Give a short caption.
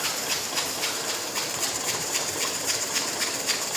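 Tomato-onion masala sizzling and bubbling in a nonstick wok, with a steady hiss and rapid small pops and spatters, while it cooks down until the oil separates.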